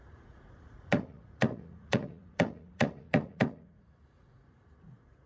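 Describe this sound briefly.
Paintless dent repair tapping on a Tesla Model 3's rear quarter panel.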